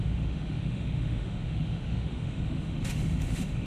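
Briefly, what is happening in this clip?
Road noise inside a moving car.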